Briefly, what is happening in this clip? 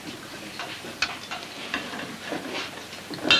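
Scattered clinks and knocks of dishes and cutlery as men eat, irregular.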